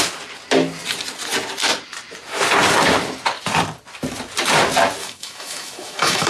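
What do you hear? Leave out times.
Irregular rustling and scraping of cardboard packaging as a snowboard is slid out of its shipping box and turned over by hand.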